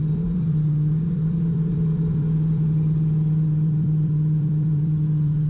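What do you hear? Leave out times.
V8 engine of a Porsche 968 race car, heard loud from inside the cockpit, running hard at a fairly steady high pitch on track.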